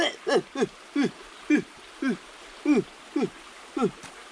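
An animal's repeated short hooting calls, each rising briefly then falling in pitch, about two a second, over the faint steady rush of a stream.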